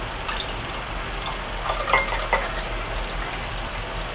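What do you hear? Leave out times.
Muddy water pouring slowly from one drinking glass into another, decanted off soil settled at the bottom, with a few light clicks over a faint steady low hum.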